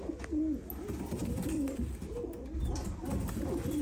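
Caged fancy pigeons cooing, low calls that rise and fall repeatedly.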